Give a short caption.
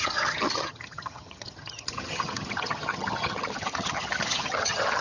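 Potato curry simmering in an open metal pan over a wood fire.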